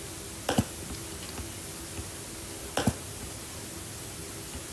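Two short, sharp clicks about two seconds apart, each a quick double, against near silence.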